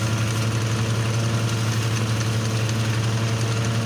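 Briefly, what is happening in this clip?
Small engine of a portable rice thresher running steadily at a constant speed, a continuous low drone.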